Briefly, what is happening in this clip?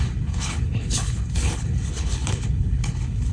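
Gloved hands handling and peeling apart layers of ballistic fabric from a shot armor plate: fabric rustling and fibres pulling loose, with scattered small clicks and a couple of sharper ticks. A steady low hum lies underneath.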